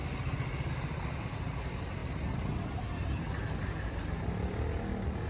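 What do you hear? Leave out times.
Large diesel bus engine running with a steady low rumble.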